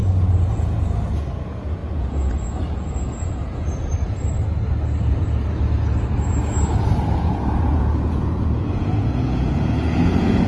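Fire engine's diesel engine running as the pumper drives past, a steady low engine note.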